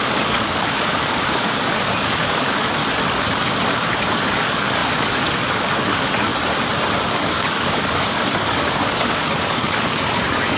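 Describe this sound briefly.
Severe hail pelting down in a dense, steady clatter.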